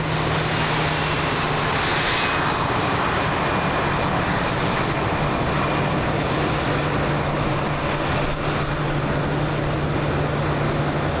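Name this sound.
airplane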